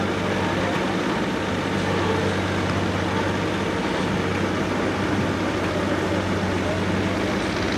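Engine of a truck-trial prototype truck running steadily at low revs as the truck crawls down a steep dirt slope.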